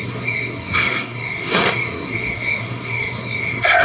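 Crickets chirping in a steady, pulsing trill, with two short soft rustles about one and two seconds in. A rooster starts crowing loudly right at the end.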